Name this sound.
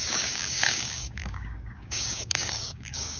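spray paint can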